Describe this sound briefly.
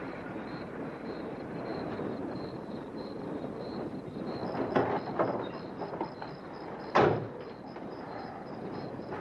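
A car running steadily.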